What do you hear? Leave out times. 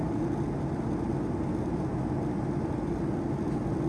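Steady cabin noise of a Boeing 737-200 in cruise, heard from a window seat by the wing.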